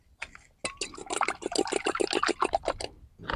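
Two eggs being beaten with a fork in a metal bowl: a fast, even run of clinks and wet slaps, about eight strokes a second, lasting a couple of seconds. Near the end there is a short rustle and a soft thud.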